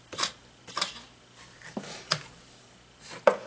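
Scattered light clicks and knocks of the plastic fan housing and blades being handled and shifted on a wooden workbench, with one sharper knock just before the end.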